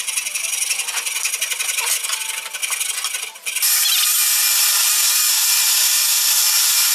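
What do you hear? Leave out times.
Coping saw cutting into a hardwood strip held in a vise.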